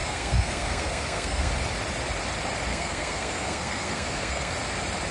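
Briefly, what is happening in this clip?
Steady rush of water from a small mountain waterfall, a stream dropping about 6 m down a rock face, and the shallow river at its foot.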